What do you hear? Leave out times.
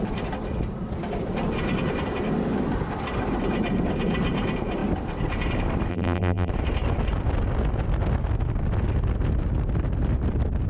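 Wind rushing and buffeting over a side-mounted camera's microphone as a Toyota Land Cruiser 100 series accelerates across sand, with the low rumble of its engine and tyres underneath.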